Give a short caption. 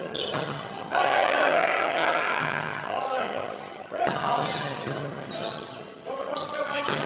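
Volleyball rally in a gym: sharp ball hits and knocks on the court.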